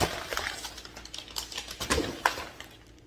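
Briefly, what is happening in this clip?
Packaging being opened by hand.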